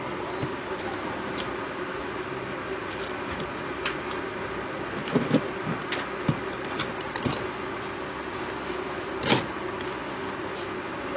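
Scattered small clicks and taps of a Nokia 2 phone's plastic housing parts being handled and pressed into place, a cluster of them in the middle and one louder click about nine and a half seconds in, over a steady low hiss.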